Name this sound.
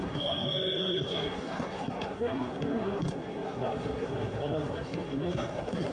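ball kick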